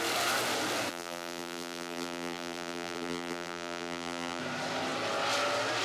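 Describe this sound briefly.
A pack of dirt-track Sportsman race cars running at race pace, their V8 engines rising and falling in pitch as they go through the turns.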